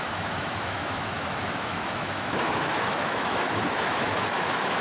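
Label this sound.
fountain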